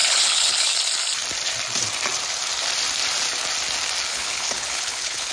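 Sliced onion sizzling in hot mustard oil in a steel wok: a steady hiss that eases slightly over the few seconds.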